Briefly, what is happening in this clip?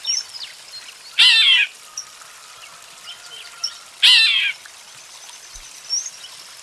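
Weaver bird calling.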